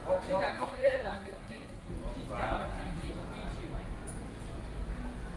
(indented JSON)
{
  "title": "萬華夜市, Wanhua District, Taipei City - in the restaurant",
  "date": "2012-12-03 19:05:00",
  "latitude": "25.04",
  "longitude": "121.50",
  "altitude": "15",
  "timezone": "Asia/Taipei"
}